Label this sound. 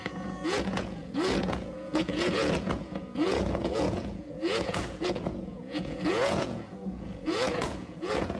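car engine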